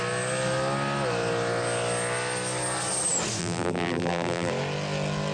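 Drag-racing pickup truck and car engines at full throttle down the strip. The engine note climbs, drops at a gear change about a second in, then climbs again. A high whine holds above it until it falls away about three seconds in.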